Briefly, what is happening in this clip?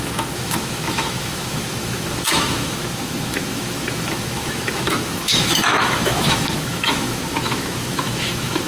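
Irregular small clicks, taps and rattles from wires with crimped spade connectors being fitted onto a power supply's screw terminals and a screwdriver working the terminal screws, with a few louder clicks.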